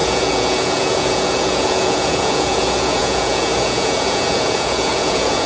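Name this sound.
blower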